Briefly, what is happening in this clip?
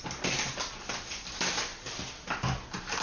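Hockey card packs and their box being handled and opened by hand.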